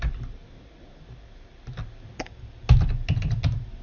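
Computer keyboard keystrokes as a password is typed: a few taps near the start, a short pause, then a quick run of keys about three seconds in.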